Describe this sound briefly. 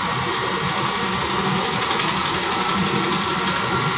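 Steady hum of a laser welding machine's fans and cooling. Runs of fast, faint, regular ticking come from the pulsed laser firing as it lays weld beads on an aluminium cylinder head.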